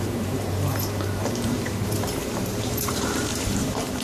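A litter of young puppies suckling at their mother: a scatter of small wet clicks and smacks, with one sharper click about three seconds in, over a faint steady low hum.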